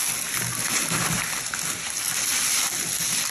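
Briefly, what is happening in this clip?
A sponge being pressed, crumbled and squeezed through white cleaning powder and wet paste by gloved hands.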